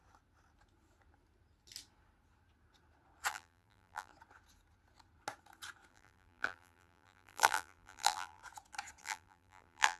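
A utility knife scrapes through the security tape seal of a small cardboard box, and the seal's paper tab is then torn loose and the flap pulled open. The sound is a series of short, scratchy scrapes and rips, a second or more apart at first and closer together in the second half.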